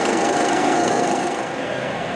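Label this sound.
seed conveyor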